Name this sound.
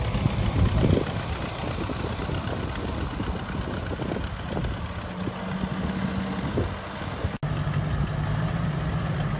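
tractor engine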